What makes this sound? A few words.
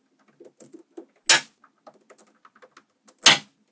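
magnetic balls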